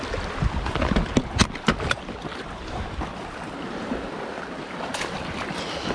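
Wind buffeting the microphone over shallow seawater washing among shore rocks. A few sharp clicks come about one and a half seconds in.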